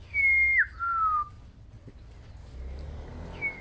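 Amazon parrot whistling: a clear high note that drops to a lower, slowly falling note, then near the end a shorter whistle sliding down.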